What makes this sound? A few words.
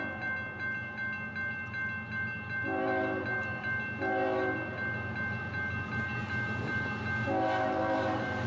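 train horn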